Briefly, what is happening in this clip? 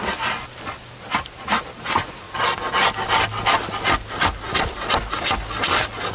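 Drawknife stripping bark from a log in quick repeated scraping strokes, in runs with short pauses between them.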